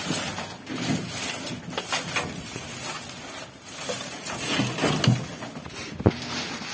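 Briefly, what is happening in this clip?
Dry straw rustling and crackling irregularly, with a few sharper clicks, as a pregnant doe rabbit shuffles through her bedding and gathers straw in her mouth to build a nest before giving birth.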